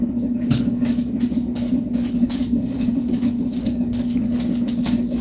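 Short, scratchy strokes of a fine paintbrush on a vinyl doll head, several a second and irregular, over a steady low hum.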